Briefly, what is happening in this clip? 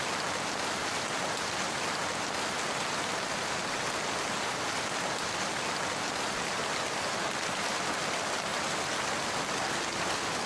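Steady rain falling on a wet tiled porch floor, many small drops splashing.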